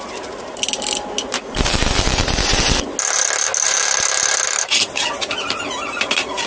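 Steel parts of a homemade hand-operated metal bending tool grinding and squeaking against each other as a rebar lever works it, with a rough scraping stretch in the middle followed by a high metallic squeal. Scattered light metal clicks follow.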